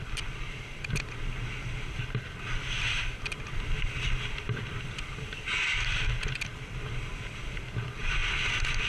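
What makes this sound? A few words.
skis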